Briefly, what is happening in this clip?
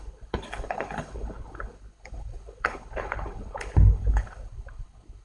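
Hands handling a multimeter, test leads and wires on a rubber bench mat: scattered light clicks and taps.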